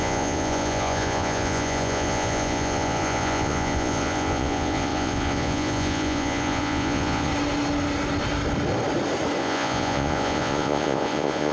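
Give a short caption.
Jet airliner engines running loud and steady. A dense rushing noise with a steady low hum and a faint high whine running through it.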